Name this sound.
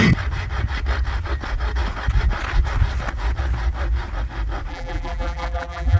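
hand saw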